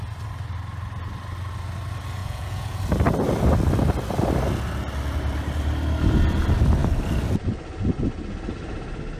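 Motorcycle engines running steadily on the move, a low hum. From about two and a half seconds in, a louder, gusty rushing noise joins it.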